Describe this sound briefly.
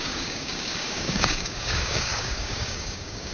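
Skis running down thin snow cover.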